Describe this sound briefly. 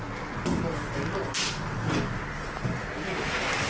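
A few sharp clicks and knocks of clear plastic cups being handled on a wooden table.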